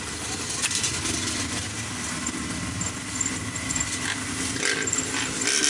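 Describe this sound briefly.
Off-road vehicle engines running.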